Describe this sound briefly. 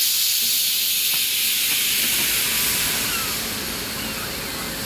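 Passenger train coaches rolling slowly to a halt, wheels clicking a few times over rail joints.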